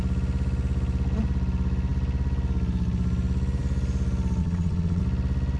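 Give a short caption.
Small Yanmar diesel engine of a Daewoo Solar 010 mini excavator running steadily, its note dipping briefly several times as the operator works the hydraulic levers and the pumps take load.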